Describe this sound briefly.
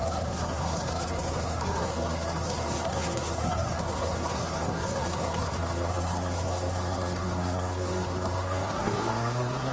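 Cessna 182S single-engine airplane's six-cylinder piston engine and propeller droning steadily.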